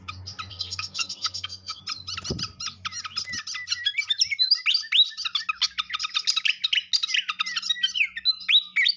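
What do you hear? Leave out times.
Malaysian pied fantail singing.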